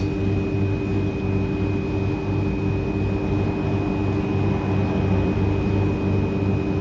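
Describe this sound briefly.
Steady hum of a spinning ceiling fan.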